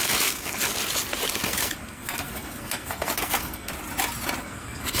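Charcoal briquettes clicking and clattering irregularly as they are handled and set into a small portable grill, with some rustling of their plastic bag.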